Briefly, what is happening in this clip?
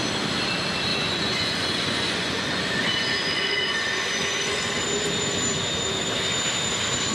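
Freight train rolling slowly across a steel truss bridge, its steel wheels giving thin, high-pitched squeals that come and go over a steady rumble.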